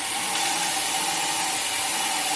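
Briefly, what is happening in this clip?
3D printer running while printing.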